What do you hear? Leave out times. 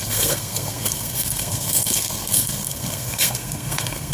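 Miniature steel tongs clinking against a small steel bowl and pan as raw chicken pieces are picked up and dropped in: scattered light metallic clicks over a low steady hum.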